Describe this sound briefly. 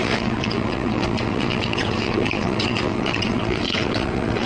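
Close-miked eating: biting into and chewing juicy watermelon, with many short wet smacks and crunches, over a steady low hum.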